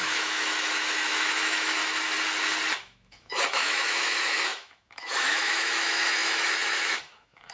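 Parkside 12 V cordless mini chainsaw running free with no load, a steady electric motor and chain whir. It runs once for about three and a half seconds on the 2 Ah battery, then in three shorter bursts on the 4 Ah battery, on which the owner finds it revs a little higher and picks up faster.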